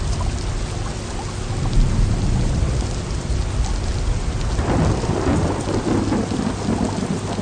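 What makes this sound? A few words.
rain and thunder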